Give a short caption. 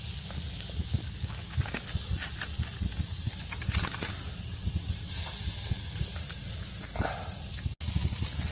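Marinated chicken sizzling over charcoal on a small steel grill: a steady hiss with scattered faint crackles, the hiss turning brighter and dropping back in sudden steps.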